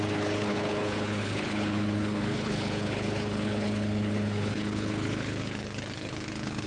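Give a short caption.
Partner P145107H lawn tractor with bagger running steadily while mowing, with a strong low engine note and mechanical clatter.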